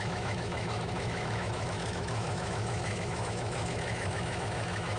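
Scroll saw running and cutting a thin sheet of soft balsa wood: a loud, steady machine hum with the blade's chatter.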